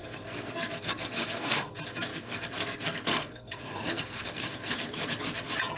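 Coiled metal scouring pad scrubbed back and forth against the steel inner wall of an Emeril Lagasse Air Fryer 360, a continuous rasping scrub of repeated strokes that lifts baked-on grease splatter. The pad is only slightly damp.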